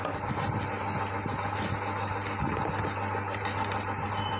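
A steady low hum with a few sharp clicks and knocks.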